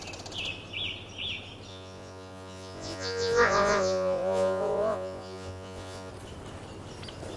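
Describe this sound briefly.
Gray wolf whining.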